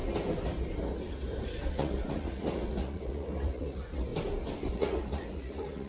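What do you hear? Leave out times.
c2c Class 357 Electrostar electric multiple unit running out past close by along the platform: a steady low rumble with wheels clicking irregularly over the rail joints.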